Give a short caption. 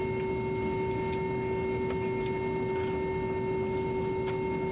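Jet airliner engines heard inside the cabin as the aircraft taxis: a steady rumble with several steady whining tones held unchanged.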